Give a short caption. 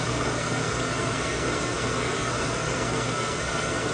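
80% AFUE gas furnace firing with its burners lit and its draft inducer motor running: a steady hum over an even rushing noise. The circulating blower has been disconnected, so the furnace is overheating on purpose to test the high-temperature limit switch.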